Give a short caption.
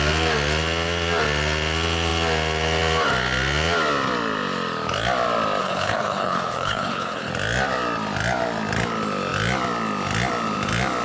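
Stihl MS070 two-stroke chainsaw ripping lengthwise through a coconut log. The engine runs loud under load.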